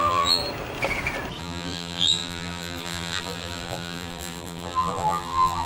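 Rainbow lorikeets giving short, high chirps and squeaks a few times, the sharpest about two seconds in, then a short run of lower chattering near the end.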